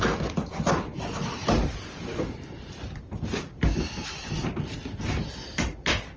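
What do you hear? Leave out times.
Hands punching and pressing down a large mass of risen bread dough on a wooden table: irregular soft slaps and thumps.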